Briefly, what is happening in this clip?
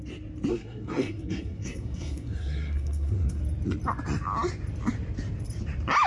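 A pet dog barking and crying, with two loud drawn-out calls that fall in pitch.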